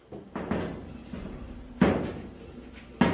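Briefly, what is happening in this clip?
About five sharp knocks and clunks from handling a metal LPG gas regulator and its hose.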